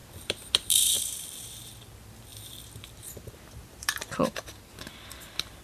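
Diamond-painting drills (small resin rhinestones) poured into a little plastic storage compartment: a short rattling hiss about half a second in that fades away over a second or so, with a few light plastic clicks around it.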